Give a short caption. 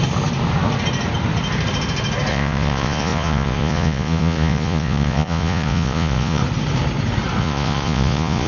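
Classic American eight-cylinder car engines running at low speed as the cars cruise past one after another, a steady low engine burble.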